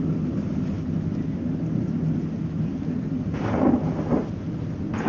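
Thunderstorm: a steady rumble of thunder under rain, with two sharp cracks of thunder, one about three and a half seconds in and another near the end.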